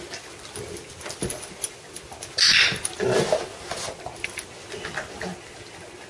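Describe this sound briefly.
German Shorthaired Pointer sniffing and mouthing at the trainer's hand and the basket's rope handle: scattered soft rustles and ticks.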